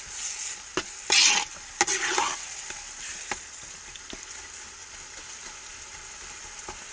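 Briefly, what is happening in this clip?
A metal spatula stirring and scraping a thick tomato-onion masala in a large metal pot while the masala fries and sizzles.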